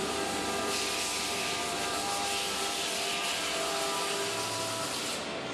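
Mazak Nexus 510C vertical machining center running: a loud, steady hiss with several steady tones. The highest part of the hiss cuts off about five seconds in, leaving the tones and a low hum.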